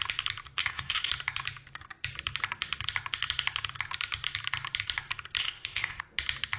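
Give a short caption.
Continuous fast typing on a Prime Keyboards Meridian custom mechanical keyboard with lubed and filmed Glorious Panda tactile switches and Domikey Classic Dolch keycaps: a dense stream of keystroke clacks with a few brief pauses.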